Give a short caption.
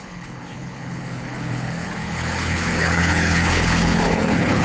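A motor vehicle's engine passing by.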